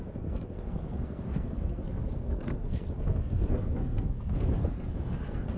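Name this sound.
wind and water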